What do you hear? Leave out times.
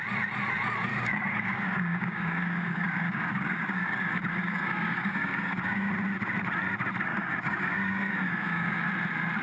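On-board sound of a radio-controlled car's motor running hard, its pitch rising and falling with the throttle, as it drives through shallow water and over dirt and sand, throwing up spray.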